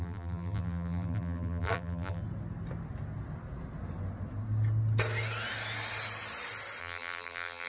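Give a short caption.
Ryobi sliding miter saw.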